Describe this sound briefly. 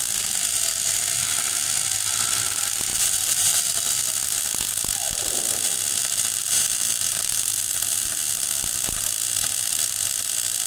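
MAG (MIG/gas metal arc) welding arc running without a break as a vertical-up pass is laid on steel plate: a steady, even crackling hiss.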